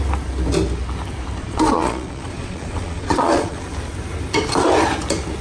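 Long metal slotted spoon stirring and scraping through wet parboiled rice in an aluminium pot, in four or five separate strokes about a second apart, over a faint sizzle of the rice cooking in jaggery syrup.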